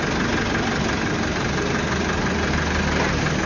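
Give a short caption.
Tour bus engine idling steadily, with a steady high-pitched buzz over it.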